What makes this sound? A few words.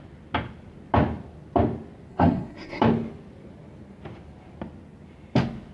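hand strike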